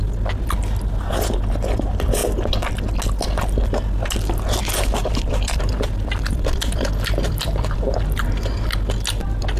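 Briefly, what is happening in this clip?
Crisp pani puri shells being cracked open and crunched, with chewing, many short sharp crunches in an irregular run, over a steady low hum.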